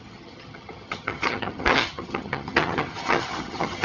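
A gift's packaging being handled and opened: a run of short, irregular rustles and knocks that starts about half a second in.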